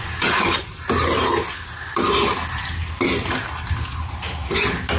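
Steel spatula stirring and scraping boiled silk cotton buds through sizzling onion-masala in a kadhai, in several separate strokes over a steady frying sizzle.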